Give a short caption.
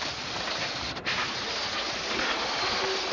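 Skateboarding on concrete and stone steps heard through an overloaded camcorder microphone: a constant harsh, gritty noise of wheels rolling and boards knocking, with a few brief drop-outs.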